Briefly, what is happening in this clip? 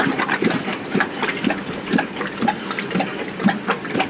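Asiatic lioness lapping water from a stone tank: a quick, steady rhythm of wet laps, one after another.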